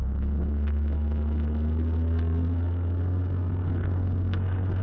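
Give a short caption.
Pickup truck driving, heard from inside the cab: a steady low engine hum with road and wind noise.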